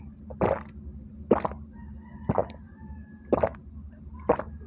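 A person gulping a cold drink from a glass, swallowing five times at about one gulp a second.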